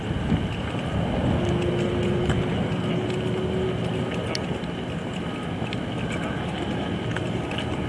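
Steady outdoor background noise, with a faint held hum for about three seconds starting some one and a half seconds in.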